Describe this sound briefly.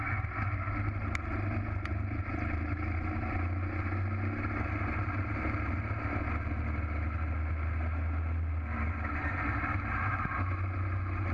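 Racing kart's engine running hard at speed, heard close from the kart itself. The engine note is steady.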